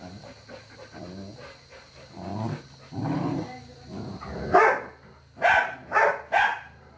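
A dog making broken, pitched growling sounds during a face-off, then four sharp barks in quick succession about four and a half to six and a half seconds in, the first the loudest.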